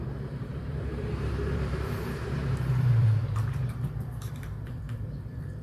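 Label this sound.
car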